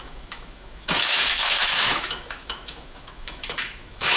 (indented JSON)
{
  "title": "Poznan, Mateckiego street, kitchen - wall drilling & sandwich making duet",
  "date": "2014-03-29 16:31:00",
  "description": "recording in the kitchen. neighbors doing renovations, drilling holes, hammering and chiseling on the other side of a wall. groceries unpacking and making a sandwich sounds on our side.",
  "latitude": "52.46",
  "longitude": "16.90",
  "altitude": "97",
  "timezone": "Europe/Warsaw"
}